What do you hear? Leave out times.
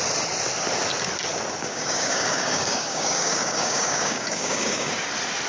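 Racing skis carving on hard-packed snow: a hissing scrape that swells with each turn.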